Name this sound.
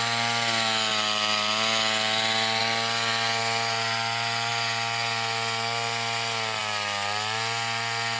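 ice auger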